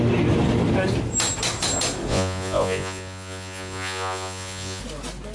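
Traction motors of a 1936 Düwag tramcar humming at a steady low pitch inside the car, dying away about a second in. A quick run of sharp metallic clicks follows about one and a half seconds in, and the quieter rolling car and passengers' voices carry on after.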